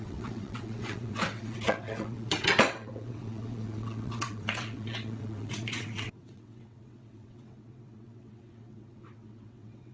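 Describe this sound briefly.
Chef's knife knocking on a wooden cutting board and clinking against a glass bowl while onion and red pepper are cut, with scattered sharp taps over a steady low hum.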